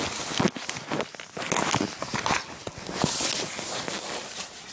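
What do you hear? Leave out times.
Handling noise: irregular clicks, knocks and rustles as the phone is moved about and rubbed against.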